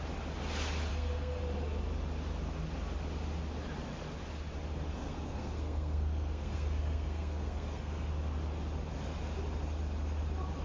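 Steady low rumble of background noise in a ferry pier concourse, even throughout with no distinct events.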